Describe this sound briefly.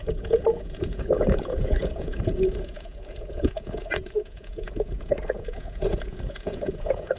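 Underwater sound picked up by a submerged camera beside a fishing net: muffled water movement with scattered sharp clicks and knocks.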